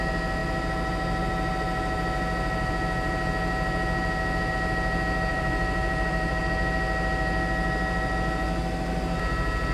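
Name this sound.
helicopter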